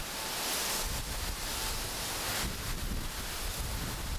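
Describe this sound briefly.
Wind buffeting the microphone.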